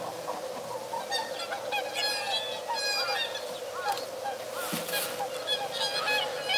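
A mixed flock of swans and red-crowned (Japanese) cranes calling: many short calls overlapping without a break, from many birds at once.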